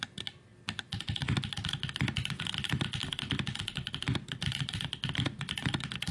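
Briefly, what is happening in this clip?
Steady fast typing on a Savage65 custom mechanical keyboard fitted with lubed linear Cream-paca switches (Cream stems in Alpaca housings), an FR4 plate and GMK keycaps: a dense stream of keystrokes broken by a few brief pauses.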